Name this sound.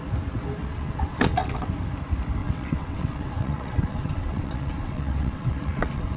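wrench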